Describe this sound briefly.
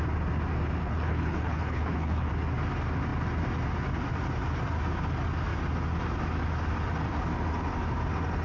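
Car driving on a highway: a steady low engine hum under continuous tyre and road noise.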